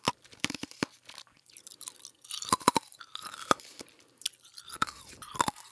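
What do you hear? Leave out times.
A dog chewing and crunching food, in several bursts of sharp crunches with short pauses between.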